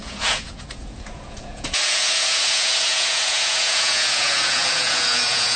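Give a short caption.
A 5-inch Bosch angle grinder with a 1 mm cutting disc cutting through steel water pipe: a loud, steady, harsh hiss as the disc bites the metal.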